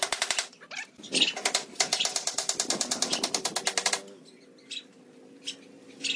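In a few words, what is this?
power tool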